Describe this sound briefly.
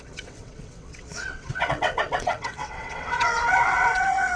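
A rooster crowing.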